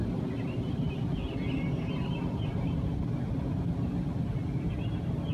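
Outdoor ambience: a steady low rumble, with birds chirping faintly on and off.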